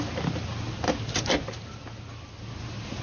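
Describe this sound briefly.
Hands handling a headlight bulb's plastic wiring connector and retaining clip deep in an engine bay: a series of sharp plastic clicks and knocks.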